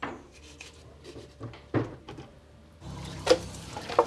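Scattered knocks and clatters of a knife on a cutting board as a raw chicken is cut up, then raw chicken pieces going into an aluminium pot, with one sharp, loud knock about three and a half seconds in.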